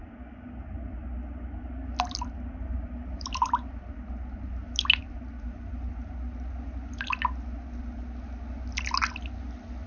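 Five water drips, spaced about one and a half to two seconds apart, over a steady low drone.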